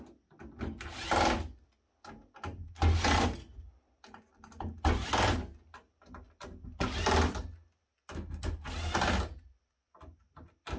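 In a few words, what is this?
cordless screwdriver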